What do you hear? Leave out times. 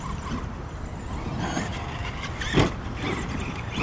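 Two Traxxas Summit 1/10-scale electric RC monster trucks driving over dirt jumps: faint electric motor whine rising and falling with the throttle over tyre and dirt noise, with a few thuds of landings.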